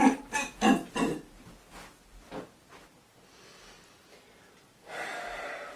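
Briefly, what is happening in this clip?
A person's voice off to one side.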